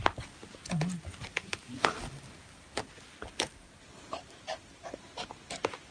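Scattered faint clicks and rustles as a Shiba Inu puppy rolls and twists on a rug, squirming against its first collar.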